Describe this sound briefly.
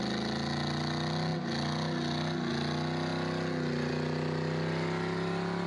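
Car engine held at high revs through a burnout, the revs wavering up and down over a loud hiss of spinning tires.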